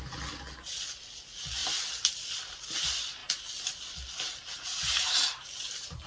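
A lathered sponge being squeezed and kneaded by hand: faint wet squishing with the crackle and fizz of thick soap foam, in two longer stretches, and soft bumps near the end.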